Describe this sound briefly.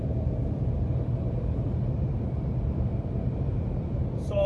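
Steady low road and engine noise heard from inside a vehicle's cabin while it cruises at highway speed.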